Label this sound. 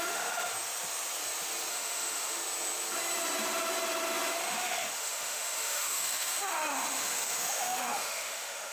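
shop vacuum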